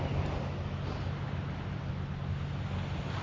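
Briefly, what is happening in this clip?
Small waves washing up a sand beach in slow swells, with wind rumbling on the microphone.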